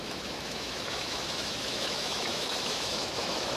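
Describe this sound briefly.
Sea and wind at the shore.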